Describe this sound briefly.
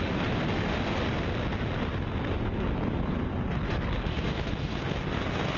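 Wind rushing over an on-ride camera's microphone together with the rumble of a steel roller coaster train running along its track at speed, a loud, steady rush.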